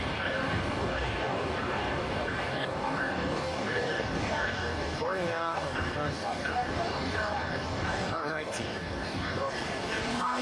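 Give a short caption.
A VIA Rail passenger train standing at the platform with its engine and car equipment running in a steady rumble.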